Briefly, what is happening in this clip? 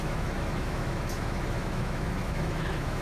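Cabin drone of a Volvo B9TL double-decker bus, its six-cylinder diesel engine running with a steady low hum and a few faint ticks.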